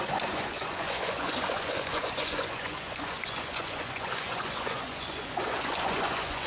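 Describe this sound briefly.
Close-up eating sounds of a person chewing and slurping sour soup with elephant ear stalks: wet mouth noises made of many small irregular clicks and smacks.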